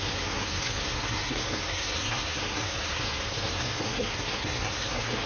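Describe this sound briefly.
Steady rain recording: an even hiss of falling rain with scattered individual drop ticks and a steady low rumble underneath.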